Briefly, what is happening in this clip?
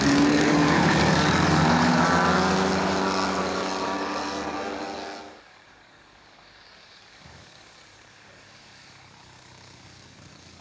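Radio-control model aircraft engine running loudly as the plane flies by, its pitch shifting up and down.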